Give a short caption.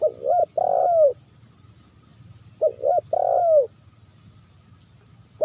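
Spotted dove (terkukur) cooing.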